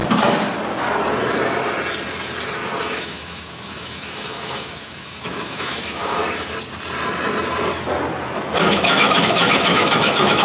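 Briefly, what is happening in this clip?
Irregular scraping and rubbing of rusted-through sheet metal and loose rust flakes inside a car door's rotten lower edge.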